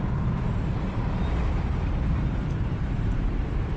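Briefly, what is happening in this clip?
Steady rumble of busy road traffic close by.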